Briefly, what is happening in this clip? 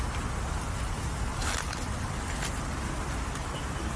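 Steady low background rumble with a few short crackles of dry leaves underfoot.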